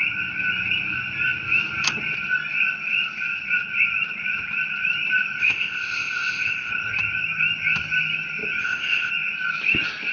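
A steady chorus of fast, pulsing chirps at two high pitches, with a few faint sharp clicks.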